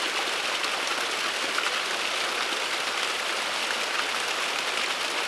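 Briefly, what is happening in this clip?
Small waterfall splashing down a mossy bank: a steady, even hiss of falling water.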